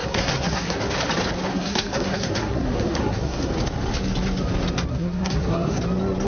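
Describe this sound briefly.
Suzuki Grand Vitara cross-country rally car heard from inside the cabin at speed on a gravel stage. The engine runs hard, its pitch stepping up and down several times, over steady tyre and gravel noise with frequent knocks and rattles.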